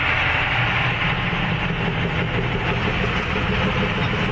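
A heavy engine running steadily, with a constant hiss over it.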